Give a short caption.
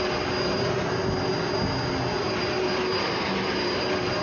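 Bissell MultiClean upright vacuum cleaner running steadily as it is pushed over carpet: a constant motor hum with a thin high whine above it.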